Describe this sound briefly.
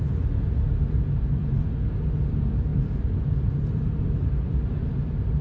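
Car driving on the road: a steady low rumble of engine and tyre noise.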